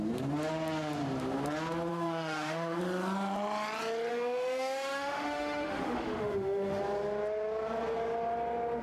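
Sports car engine pulling away: a few throttle blips, then it accelerates hard with rising revs, shifts up about six seconds in and climbs again in the next gear.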